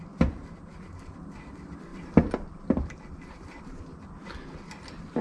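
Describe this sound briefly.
Scattered metal clinks and knocks of hand tools on the bolts and cast body of a two-stage vacuum pump being taken apart, about half a dozen separate strikes.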